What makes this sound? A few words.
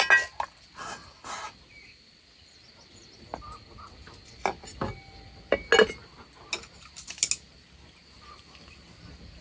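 dishes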